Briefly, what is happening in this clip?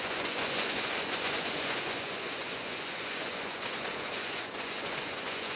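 Wind noise on the microphone of a camera carried on a fast road-bike descent.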